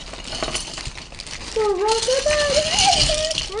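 Small plastic LEGO minifigure parts clicking and clattering inside clear plastic zip bags, with the bags crinkling as hands rummage through them. The clatter is busiest through the middle, where a wordless voice sound runs alongside it.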